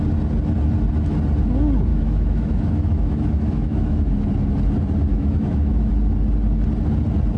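Steady road and engine noise of a moving car, heard from inside the cabin as a constant low rumble and drone.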